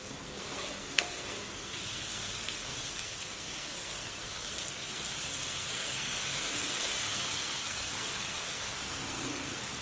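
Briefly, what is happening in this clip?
Mutton pieces sizzling in oil and their own juices in a cast-iron skillet, stirred with a wooden spatula, with a few sharp clicks.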